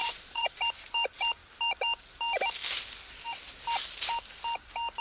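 Rutus Alter 71 metal detector sounding a run of short beeps as its coil sweeps the forest floor, several of them dropping quickly in pitch. These are its target signals from metal in the ground.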